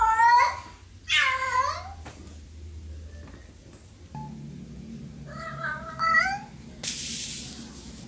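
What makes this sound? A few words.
cat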